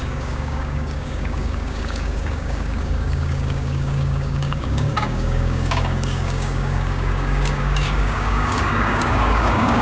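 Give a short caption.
A few light metal clicks of a slotted spatula and spoon against a stainless pot as pieces of fish in a simmering coconut rundown are turned.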